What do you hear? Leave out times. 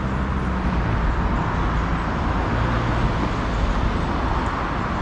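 Steady street noise of road traffic, with the low hum of passing car engines.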